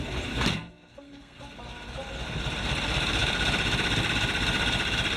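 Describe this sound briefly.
A 1955 Ford's 272 Y-block V8 idling steadily just after a fresh start.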